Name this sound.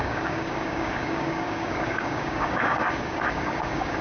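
mouth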